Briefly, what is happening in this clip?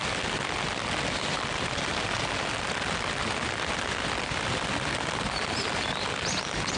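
Steady rain falling on paving and trees.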